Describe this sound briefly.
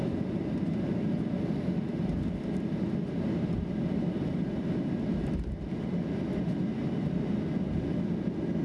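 Steady cabin rumble of a Boeing 737-800 rolling on the ground, its twin CFM56 turbofans running at a constant low setting.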